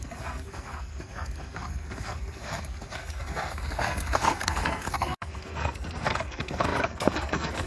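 Horse hoofbeats on a sand arena as a ridden horse runs at speed, a quick uneven drumming over a low rumble, with a momentary dropout a little past halfway.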